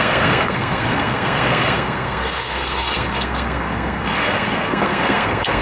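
A nylon inflatable air lounger being swung open to scoop air in: a steady rustle of fabric, with a louder hissing rush of air for under a second about halfway through, and one sharp click near the end.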